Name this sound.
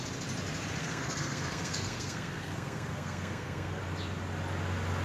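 traffic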